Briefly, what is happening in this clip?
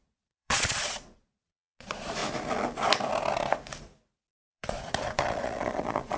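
A small book handled in a run of separate takes.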